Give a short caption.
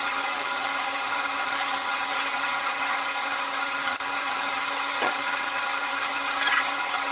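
Steady electric whir of a small motor, holding several fixed tones, with a few faint clicks.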